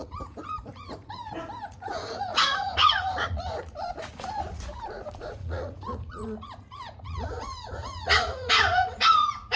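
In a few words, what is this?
puppy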